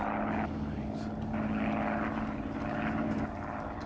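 Propeller aeroplane engine droning steadily as the plane flies.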